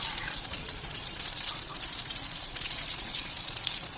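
Gram-flour-battered ridge gourd slices (bhajia) deep-frying in hot oil in a steel kadai: a steady, dense sizzle with small crackles throughout.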